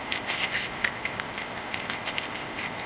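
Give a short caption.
Ragdoll cat eating crushed dry food softened with hot water.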